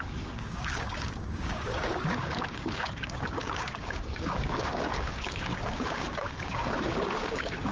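Kayak paddle strokes on calm water: the paddle blades dip in and pull through on alternate sides, splashing and dripping with each stroke.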